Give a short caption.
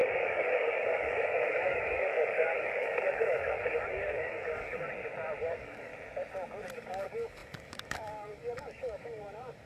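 Receiver audio from a Yaesu HF transceiver on 80 m lower sideband: band noise with indistinct voices from other stations.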